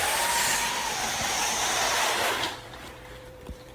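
Allen & Roth cordless dual-layer shade moving its sheer layer after the push button is pressed: a steady hiss and whir of the mechanism and fabric traveling, lasting about two and a half seconds, then fading away.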